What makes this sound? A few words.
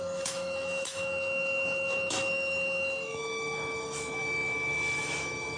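taps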